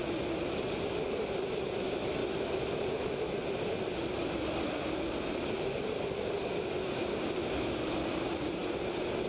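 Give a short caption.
VL Viima II biplane's Siemens-Halske Sh 14A seven-cylinder radial engine and propeller droning steadily in flight.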